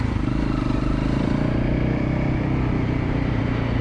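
Motorcycle engine running at a steady pitch while riding.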